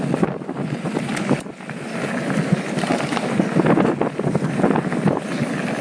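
Mountain bike riding over a rocky gravel trail: tyres crunching and the bike rattling, with many quick clicks and knocks from the rough ground, under wind noise on the microphone.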